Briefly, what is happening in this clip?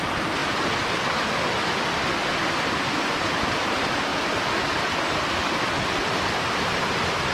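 Small waterfall splashing down a rocky bank: a steady rush of falling water.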